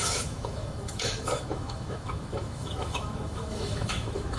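Close-up mouth sounds of eating: a wet smack as fingers are sucked clean at the start, then scattered soft clicks and smacks of chewing.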